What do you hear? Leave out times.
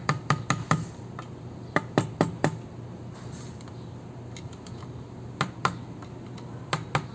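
Socket ratchet wrench clicking in runs of rapid metallic clicks with short pauses between, as it tightens the bolts that hold the brass pump head of a pressure washer. A steady low hum runs underneath.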